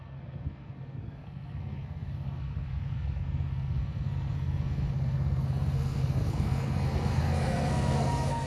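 Diesel locomotives leading a CN freight train approach and pass close by. Their engine drone and the train noise grow steadily louder over several seconds and peak as the lead unit comes alongside near the end.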